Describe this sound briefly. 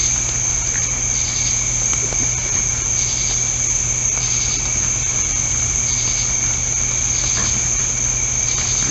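Night chorus of crickets.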